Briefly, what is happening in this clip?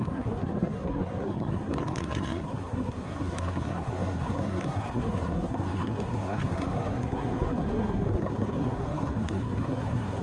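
Wind buffeting the microphone of a camera mounted on a moving road bike, a steady rushing noise mixed with tyre-on-asphalt road noise. Short knocks come through now and then as the bike and camera mount jolt over the road surface.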